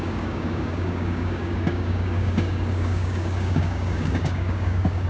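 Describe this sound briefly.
MBTA commuter rail coaches rolling past close by: a steady low rumble with sharp wheel clacks over the rail joints.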